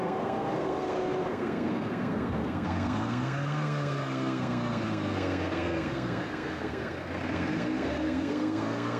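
Off-road 4x4 engine under load, working through deep muddy ruts. It revs up and falls back twice, after a steadier engine note in the first few seconds.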